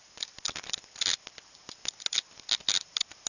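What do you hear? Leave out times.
Hand tools working electrical wire on a wooden workbench: pliers and cutters snipping and stripping the insulated wiring of a dismantled fan heater, in a busy run of sharp clicks, snips and small clatters.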